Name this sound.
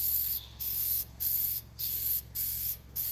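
spray paint can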